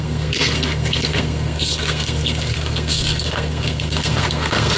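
Poly deco mesh rustling and crinkling as it is rolled into curls by hand, with a few light scattered clicks and taps from the plastic mesh and a chip clip.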